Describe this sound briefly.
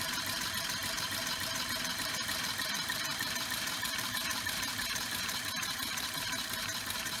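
Homemade three-cylinder oval compressed-air engine running steadily at speed: a continuous loud hiss of exhausting air with fast, even pulsing. It is running pretty good with its cam timing corrected.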